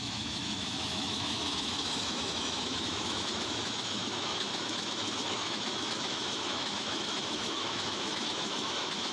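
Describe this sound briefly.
A diesel-electric passenger train passing close by at speed.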